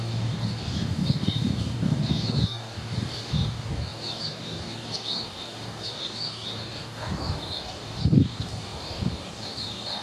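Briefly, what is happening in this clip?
Garden ambience of small birds chirping rapidly and continuously in high, short notes.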